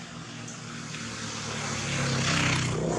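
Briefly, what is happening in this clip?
A passing engine.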